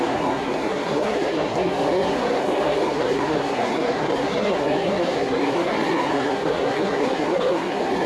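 Steady din of a busy food court: many distant voices blending into one even noise.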